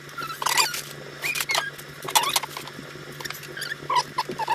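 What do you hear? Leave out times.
Aluminium rudder skins and hand riveting tools being handled: scattered sharp clicks and taps, with small squeaks and scrapes of sheet metal rubbing.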